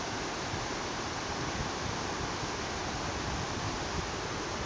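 Water pouring over a concrete weir into white water below: a steady, even rushing.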